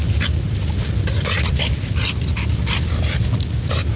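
A dog breathing hard while it plays: an irregular run of short, breathy puffs, with a steady low rumble underneath.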